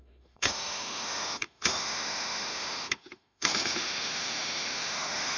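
Pressurized spray hissing in three bursts that start and stop abruptly: two of about a second each, then a longer one of about three seconds.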